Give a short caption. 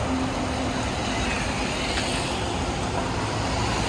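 City road traffic with buses and cars going by close to a pavement: a steady rumble of engines and tyres with a low engine hum.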